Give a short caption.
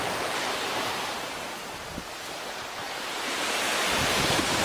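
Small sea waves breaking at the shoreline and washing up the beach.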